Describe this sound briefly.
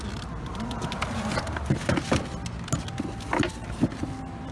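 Handling noise.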